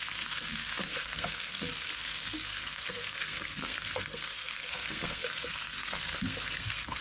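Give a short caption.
Prawns sizzling steadily in a frying pan while being stirred with a wooden spatula and fork, with small scrapes and clicks of the utensils against the pan.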